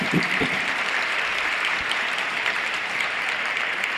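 A large audience applauding, many hands clapping together in a dense, steady patter.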